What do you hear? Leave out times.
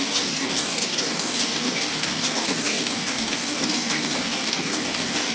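Automatic paper cup counting and packing machine running: a steady mechanical clatter thick with rapid ticking.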